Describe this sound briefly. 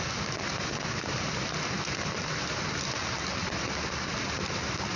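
Steady rain falling on leaves and ground, with many scattered drop ticks.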